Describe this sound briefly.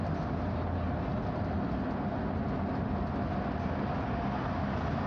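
Interior of an SOR NB 18 articulated city bus travelling at speed: a steady drone of engine, tyre and road noise heard from inside the cabin, unchanging throughout.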